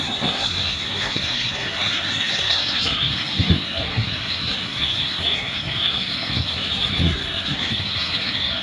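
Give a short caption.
A dense, continuous chorus of many birds chirping at once.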